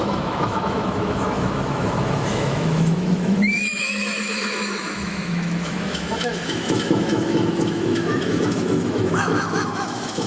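A horse whinnying: one call about three and a half seconds in, high and slightly falling.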